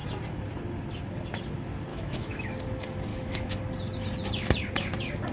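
Small birds chirping and tweeting in quick, repeated short calls over a steady low background hum, with one sharp knock a little before the end.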